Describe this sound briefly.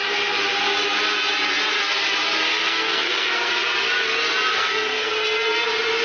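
A pack of 600cc micro-sprint race cars running at high revs around a dirt oval: several high-pitched motorcycle-engine notes overlap, their pitch rising and falling as the cars lift and accelerate through the turns.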